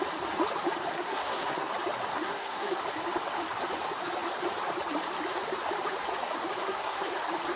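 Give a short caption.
Creek water flowing steadily, an even rushing and trickling with brief louder splashes now and then.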